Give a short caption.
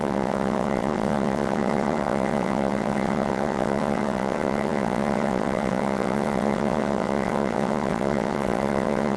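A steady electrical hum: one strong low tone with fainter higher tones over a light hiss, unchanging.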